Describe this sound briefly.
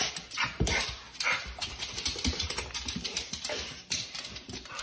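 A dog rolling and wriggling on its back on a hard floor.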